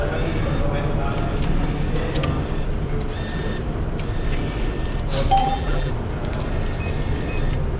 Hollywood/Vine Metro station, freestyler
Hollywood/Vine, Metro subway train station, freestyle rapper, train departing.